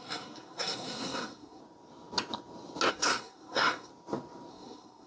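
Magnetic screwdriver tightening the screws of a CPU cooler mounting bracket on a motherboard: a few faint scuffs, then about five short, sharp metallic clicks and taps from the driver and screws, the loudest about three seconds in.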